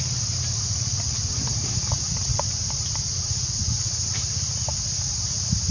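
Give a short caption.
Steady high-pitched drone of insects.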